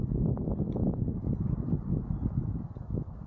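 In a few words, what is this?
wind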